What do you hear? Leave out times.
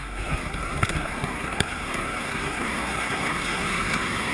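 Go-kart engine heard from on board at speed, its pitch rising repeatedly as it revs up, with three brief drops in the engine sound as it comes off the throttle.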